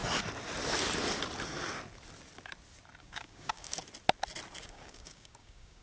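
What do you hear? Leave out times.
Rustling and handling noises, with scattered clicks.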